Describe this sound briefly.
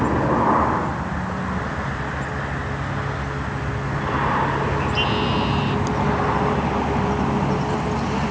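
Outdoor ambience.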